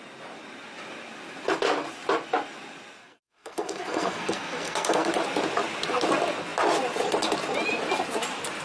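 Rubber mallet tapping a hand-held drift against the copper winding of an electric-motor stator, a quick, irregular run of sharp knocks, knocking the coil end turns into shape during rewinding. A few lighter knocks come before a brief gap about three seconds in.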